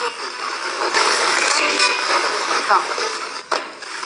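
Ghost box (spirit box) radio sweeping through stations: choppy hissing static broken by clipped fragments of radio sound, with a sharp click a little before the end.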